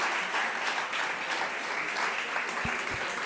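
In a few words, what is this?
applause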